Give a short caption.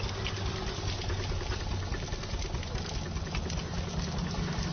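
Engine-driven sugarcane crusher running steadily, the engine going with an even, rapid knock that does not change in speed.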